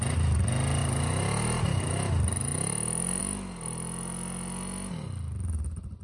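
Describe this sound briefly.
Kawasaki KLE 500's parallel-twin engine revved hard while the rear tyre spins on grass in a burnout. The revs climb and fall several times, hold steady for a moment.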